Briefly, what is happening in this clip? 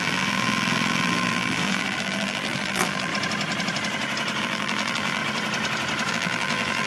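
Small LEHR propane-fuelled four-stroke outboard motor running steadily, its propeller churning the water.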